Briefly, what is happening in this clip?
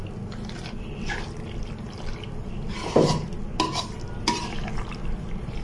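Metal spoon stirring pasta shells through a thick cream sauce in a metal pan, with irregular scrapes and knocks of the spoon against the pan over a low steady hum.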